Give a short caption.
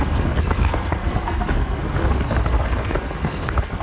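Road and wind noise of a car driving across a bridge: a loud, steady rumble with wind buffeting the microphone and many sharp crackling clicks.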